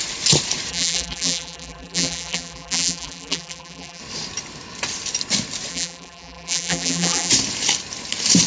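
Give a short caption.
Footsteps crunching through dry fallen leaves and loose stones on a rocky slope, mixed with the knocks of a wooden walking stick. They come in irregular clusters of crunches and clicks.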